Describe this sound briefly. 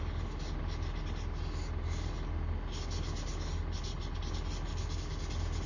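Ohuhu alcohol marker rubbing on drawing paper in many short repeated strokes as an area is filled in, over a steady low hum.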